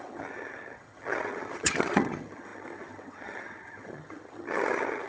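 A few sharp clicks and knocks about two seconds in, set in a stretch of rustling noise; more rustling and a single click come near the end.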